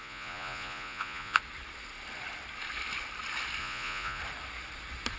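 Whitewater rapids rushing steadily around a kayak, with a few sharp ticks, the loudest about a second in. Paddle strokes splash and thump against the water near the end.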